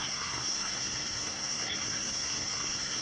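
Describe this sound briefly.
Rural nature ambience: a steady high-pitched drone over a soft hiss.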